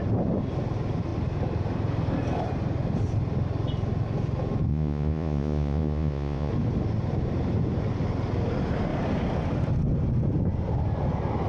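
Steady low rumble of a vehicle driving on the road, with wind buffeting the microphone.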